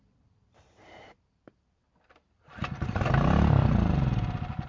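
A short hiss of aerosol starting fluid sprayed into the intake. About three seconds in, the 99cc Predator small engine, with no fuel in its tank, catches on the starting fluid, revs up and winds back down as it dies out over about two seconds.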